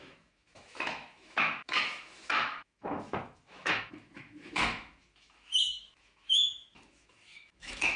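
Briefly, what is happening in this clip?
Wooden boards handled on a wooden workbench: an irregular run of knocks, thumps and short sliding scrapes as a wide board is set down and pushed into place against wooden bench stops.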